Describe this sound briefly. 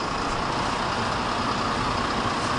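Street traffic noise.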